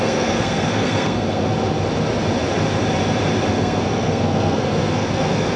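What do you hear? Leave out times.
Steady drone of an A-10's TF34 turbofan engines and rushing airflow heard inside the cockpit.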